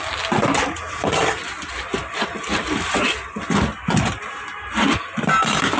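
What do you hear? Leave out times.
Cardboard boxes being handled: a run of knocks, scrapes and rustles as small boxes are lifted out of and set back into a large cardboard carton.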